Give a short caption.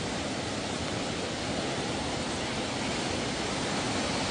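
Rushing water of a river in flood, swollen by heavy rain.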